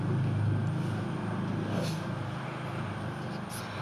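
A steady low mechanical hum, easing slightly toward the end.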